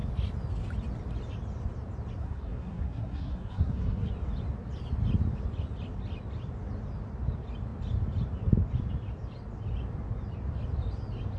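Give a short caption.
Small birds chirping repeatedly in short calls over a steady low rumble.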